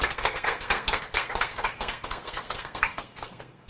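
Audience applauding: many hands clapping in a dense patter that thins out and dies away near the end.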